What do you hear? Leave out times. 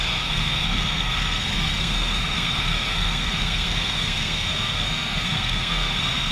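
Motorcycle running steadily under way, a constant engine drone with steady rushing noise, unchanging in level.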